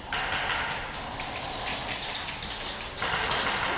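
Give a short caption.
Airsoft gunfire in a large echoing warehouse.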